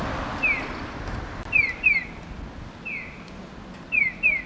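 Japanese audible pedestrian crossing signal chirping: short, identical falling 'piyo' chirps about once a second, alternating a single chirp with a quick pair, over wind noise on the microphone and a low street rumble.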